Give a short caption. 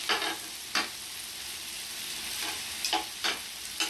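Beef intestines and heart sizzling steadily on a tabletop grill pan, with irregular sharp clicks as metal tongs turn the pieces.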